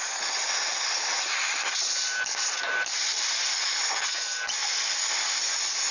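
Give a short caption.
Plasma cutter hissing steadily as it cuts through sheet-steel car body panels, stopping briefly several times and starting again.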